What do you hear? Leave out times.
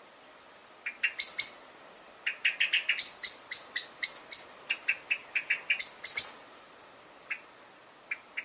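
Common blackbird calling.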